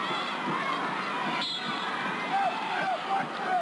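Arena crowd cheering and shouting, with single voices yelling out over it in the second half.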